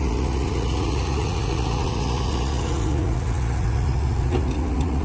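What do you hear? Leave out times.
Diesel engine of a Caterpillar tracked excavator running steadily as it digs and loads soil, its note shifting slightly a few times.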